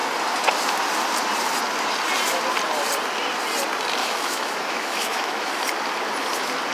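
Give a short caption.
City street traffic noise.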